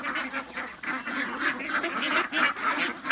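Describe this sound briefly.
A large flock of 40-day-old ducks quacking continuously, many calls overlapping into a steady chatter.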